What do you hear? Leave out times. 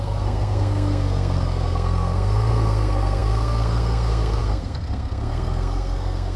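Heavy diesel engine running under working load.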